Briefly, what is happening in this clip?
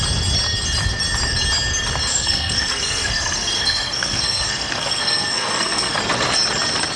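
Horses' hooves clip-clopping on a paved street as a horse-drawn wedding carriage rolls along, with a steady high jingling over it, heard on old VHS camcorder audio.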